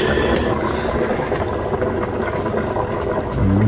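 Pot of cheese soup simmering on the stove, a steady bubbling hiss. A short rising vocal sound comes near the end.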